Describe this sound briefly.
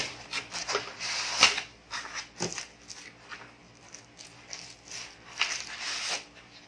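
Rustling and crackling of plastic wrap, cardboard flaps and foam packing blocks being handled and pulled out of a shipping box. It comes in two main bursts with a few sharp taps.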